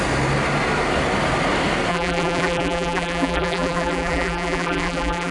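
SMRT C751B electric train running slowly along the elevated track as it approaches a station, a steady, even rumble without any clear motor whine.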